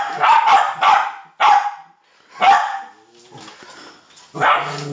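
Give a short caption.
West Highland white terriers barking.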